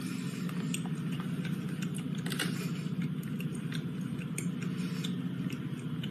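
Closed-mouth chewing of a gummy candy: faint, soft clicks and crinkles from the mouth and the plastic candy bag, the clearest about a third of the way in, over a steady low hum.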